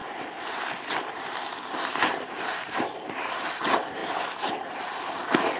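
Rubber T-Rex squishy toy squeezed and kneaded by hand, crunching with irregular crackles and a few louder snaps. The crunch comes from the tiny styrofoam balls it is stuffed with.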